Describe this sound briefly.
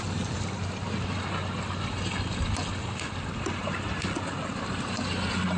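Small waves lapping and splashing at the shoreline.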